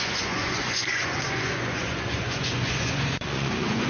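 Light handling noises, a few small clicks and scrapes, over a steady low rumble; the sound changes abruptly about three seconds in and the rumble grows louder.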